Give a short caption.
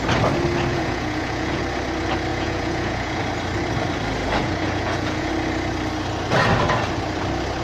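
Excavator's diesel engine running steadily at a low idle, with a few sharp knocks over it.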